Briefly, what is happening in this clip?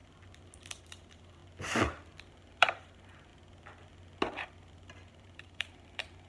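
Crab shells being cracked and picked apart by hand.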